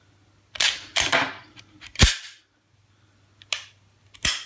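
HK VP9 9mm pistol being cycled by hand with snap caps: a series of about five sharp metallic clicks and clacks from the slide being racked, a snap cap ejecting and chambering, and the striker falling on dry fire. The loudest click comes about two seconds in.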